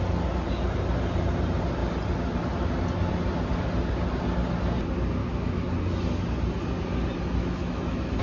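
Diesel locomotive idling with a steady low hum, heard over general station-platform noise. The sound changes abruptly near the end and grows a little louder.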